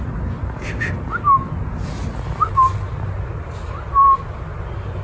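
Three short whistled notes a little over a second apart, each a quick upward slide settling onto a steady pitch.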